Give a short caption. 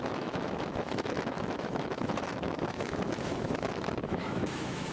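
Wind buffeting the microphone on the deck of a moving cruise boat, over the steady drone of the boat's engine and the rush of wind and water.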